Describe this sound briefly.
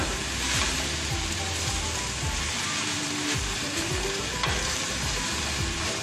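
Kale and bell pepper strips sizzling in a hot wok while a wooden spatula stirs and tosses them, with repeated scrapes and knocks of the spatula against the pan.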